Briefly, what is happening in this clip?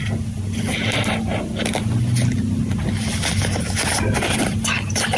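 Rustling and crinkling of a padded winter jacket's shell fabric as it is handled during hand sewing, with many small scattered clicks and scrapes as the needle and thread are drawn through. A faint low hum runs underneath.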